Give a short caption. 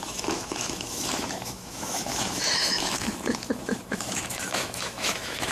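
Brown kraft-paper postal mailer, a USPS Ready Post bag, crinkling and rustling as it is pulled open and rummaged through, with plastic packaging rustling inside; a run of irregular crackles.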